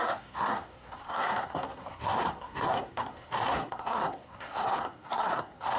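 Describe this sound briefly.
Soaked rice being washed by hand in a pot of water.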